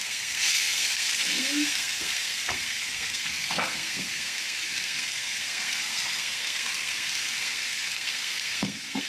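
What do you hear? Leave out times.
Spice-coated chicken pieces with onions and bell pepper sizzling steadily as they fry in a frying pan. A wooden spatula stirs and scrapes through them, with several sharp knocks against the pan.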